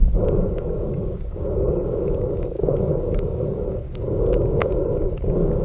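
Muffled underwater sound picked up by a submerged camera: a low rushing wash of water that swells and dips about every second and a half, with a few scattered sharp clicks.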